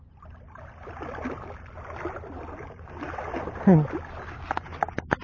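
Shallow sea water splashing and sloshing. About three and a half seconds in there is a short falling grunt, and near the end a quick run of sharp clicks.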